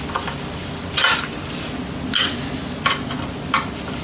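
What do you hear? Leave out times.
About a dozen faint, irregular clicks and ticks of a screwdriver working the screws of a blunderbuss kit's lock fittings, its tip tapping and turning on metal screw heads.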